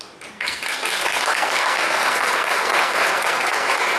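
An audience applauding a speaker who is called up to the front; the clapping starts about half a second in.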